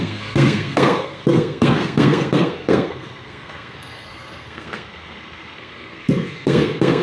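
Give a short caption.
Hand hammer striking a wooden frame as it is being assembled.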